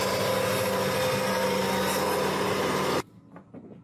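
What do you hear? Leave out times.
Bandsaw cutting through a thick block of wood along a marked line: a steady motor hum under the noise of the blade in the wood.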